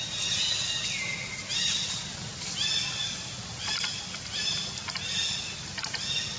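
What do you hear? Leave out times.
Macaque calls: short high squeaks repeated many times, some sliding down in pitch, over a steady high hiss.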